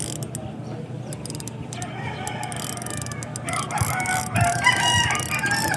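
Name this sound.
rooster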